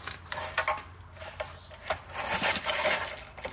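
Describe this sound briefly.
Recoil starter of a 1951 Briggs & Stratton 6B-SF single-cylinder engine being pulled by hand, turning the engine over with irregular metallic clicks and rattles. The recoil works poorly and, in the owner's view, needs lube.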